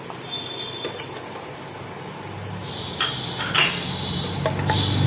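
Mutton pieces frying in oil and onions in a pressure cooker, sizzling gently, then a spatula stirring them and knocking against the pot several times in the second half. The sizzle grows louder near the end as the meat is turned over.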